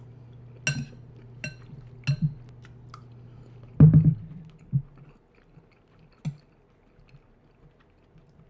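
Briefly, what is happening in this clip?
Close-up chewing of a mouthful of stew and rice, with scattered sharp mouth clicks and smacks.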